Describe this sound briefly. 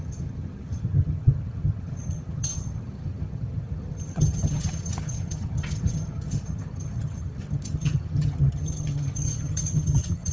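Cats playing with a small toy on a tile floor: scattered taps, clicks and light jingling.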